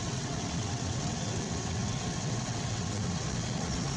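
Steady outdoor background noise, a low rumble with hiss, with no distinct events; a faint high steady whine comes in near the end.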